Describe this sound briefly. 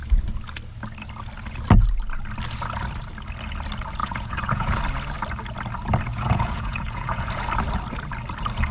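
Kayak paddling on a creek: water splashing and trickling off the paddle over a steady low rumble, with about five sharp knocks spread through.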